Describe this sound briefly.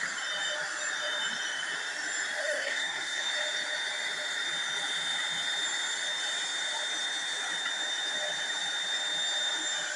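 Corded stick vacuum cleaner running steadily as it is pushed over a bare wooden floor: a steady motor whine over rushing air.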